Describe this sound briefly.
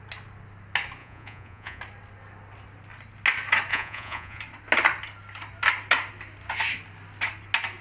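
Irregular clicks and clatters of hard plastic as a Samsung washing machine control panel housing and its circuit board are handled and worked apart with a screwdriver, coming in quick clusters with gaps between. A faint steady low hum runs underneath.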